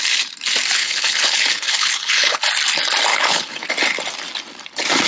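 Crinkly purple foil wrapper being crumpled and pulled open by hand: a dense, irregular crackle as the toy accessory packet is unwrapped.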